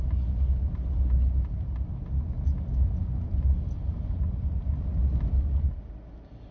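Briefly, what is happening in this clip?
Car cabin road noise: a steady low rumble from the tyres running over a cobblestone street.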